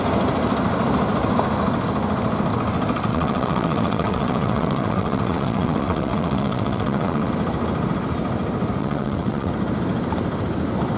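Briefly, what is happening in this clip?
Engine of an outrigger fishing boat running steadily as the boat motors in toward shore, a low hum with no change in speed.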